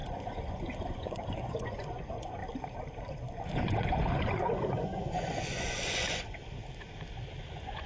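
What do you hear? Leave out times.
Scuba diver breathing underwater through a regulator.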